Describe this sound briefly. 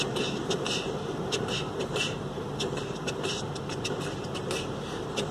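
Passenger train passing a level crossing, heard from inside a stopped car: a steady rumble with frequent, irregular clicks.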